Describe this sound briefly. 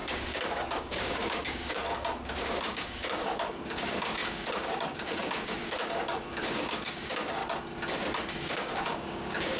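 Multi-blade frozen fish cutting machine running, a rapid clatter of blades and mechanism as it chops a frozen fish.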